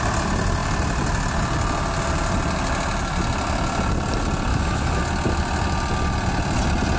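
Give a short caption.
Farmtrac 60 tractor's three-cylinder diesel engine running while it drives a GS rotavator through dry soil.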